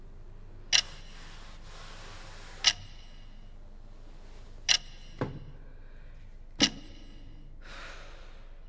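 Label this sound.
ticking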